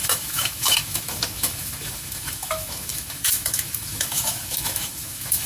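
A metal spoon clinks against a stainless steel bowl while beef shanks are scooped out of it. The clinks come at irregular intervals, and the sharpest is about three and a half seconds in.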